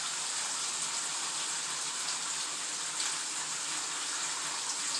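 Bathtub filling: water running steadily from the tap into the tub, an even rushing hiss.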